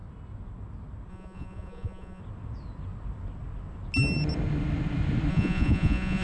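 Low outdoor background noise, then about four seconds in an FPV drone's motors start up with a brief high chirp and settle into a steady idle hum. Near the end the pitch rises as the motors throttle up for takeoff.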